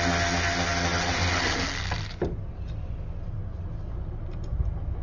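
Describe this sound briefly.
A cordless power tool spins out the bolts of an engine-bay bracket.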